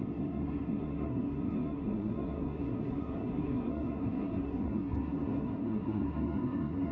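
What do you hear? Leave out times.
Cabin noise of an Airbus A320-200 climbing after takeoff: the engines give a steady drone with several held tones over a rush of air.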